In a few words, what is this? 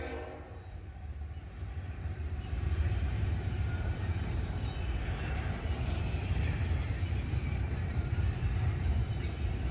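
freight train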